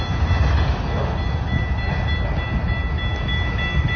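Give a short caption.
A freight train of autorack cars rolls past and its rumble fades.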